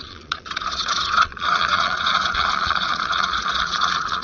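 Fishing reel being cranked: a few clicks, then a steady mechanical whirr that stops suddenly.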